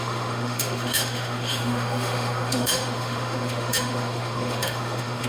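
Metal fork tapping and scraping on a plate: about five light clinks, the sharpest about two and a half seconds in, over a steady low hum.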